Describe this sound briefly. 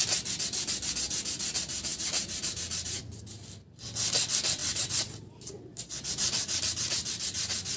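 Coarse 40-grit sandpaper scrubbed rapidly back and forth along a steel knife-sharpening rod, scouring rust off the shaft.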